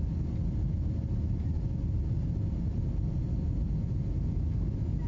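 Steady roar of an Airbus A320's engines and airflow, heard inside the passenger cabin during the climb after takeoff, with a faint steady hum under it.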